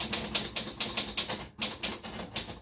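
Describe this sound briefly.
Manual typewriter being typed on.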